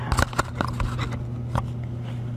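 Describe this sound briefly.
Camera handling noise: a run of knocks and rustling clicks as the camera is moved.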